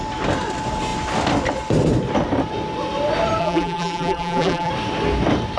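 Bowling ball rolling down a wooden lane with a continuous low rumble, amid the scattered knocks and clatter of balls and pins in a bowling alley.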